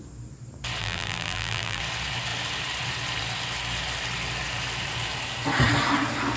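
Sugar caramelizing in a nonstick frying pan, melted and bubbling with a steady sizzling hiss that starts abruptly about half a second in. Near the end a wooden spatula stirs it with a brief louder scrape and knock.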